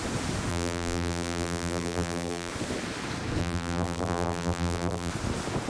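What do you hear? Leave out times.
Wind buffeting the microphone in an unsteady low rumble, over the steady wash of ocean surf.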